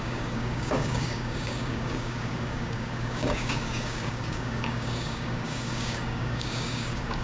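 Knife slicing raw gar fillet into nuggets on a wooden cutting board, the blade knocking sharply on the board twice, about half a second in and again past the middle, over a steady low hum.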